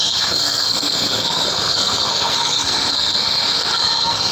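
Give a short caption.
Engine-driven homemade circular sawmill blade cutting lengthwise through an old teak plank, a loud high whine over the engine's steady low running.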